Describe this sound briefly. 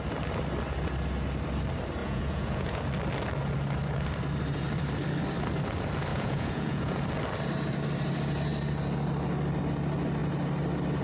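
Single-engine light aircraft's engine and propeller drone, loud and steady, heard from inside the cabin.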